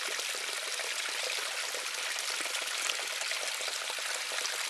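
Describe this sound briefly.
Shallow creek water trickling and rushing steadily, with small splashes from hands rinsing a lump of clay matrix in a mesh sifter basket.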